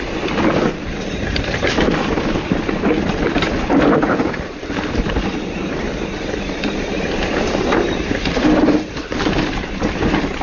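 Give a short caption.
Mountain bike riding down a dry, dusty dirt trail: steady tyre noise on loose ground with frequent knocks and rattles from the bike over bumps, and wind rushing on the camera microphone.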